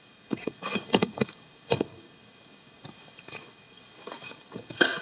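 Scattered clicks and taps of a computer keyboard as code is typed, with two sharper keystrokes about one and two seconds in and fainter taps later.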